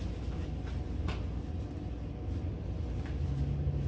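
Hands stretching and tugging a fabric seat cover over a baby rocker's tubular frame: soft rustling and handling with a few light clicks and taps, the sharpest about a second in.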